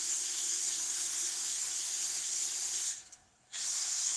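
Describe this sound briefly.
DeWalt cordless drill running steadily at speed, spinning a 20 mm ball screw to drive the CNC gantry along its linear rails.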